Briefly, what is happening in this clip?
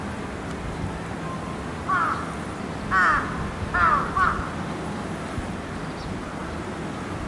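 A crow cawing repeatedly: short, harsh caws in groups of one to three with pauses between, about nine in all.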